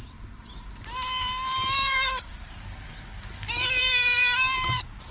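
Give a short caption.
Tortoiseshell cat meowing: three long, drawn-out meows, the last the longest and loudest.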